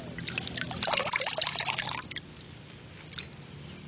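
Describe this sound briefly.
Water sloshing and trickling around a person wading chest-deep in a flooded swamp.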